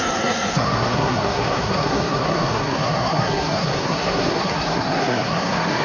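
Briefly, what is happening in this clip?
Mil Mi-8 helicopter running loud and steady close by, its main rotor and turbines heard as it comes in low to land.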